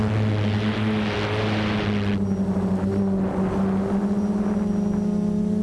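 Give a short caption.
Brushless motors and propellers of an F330 quadcopter whining steadily, heard from its onboard camera, the pitch drifting slightly with throttle.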